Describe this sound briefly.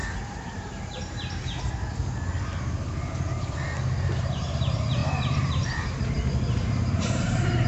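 Birds calling outdoors: scattered short high chirps.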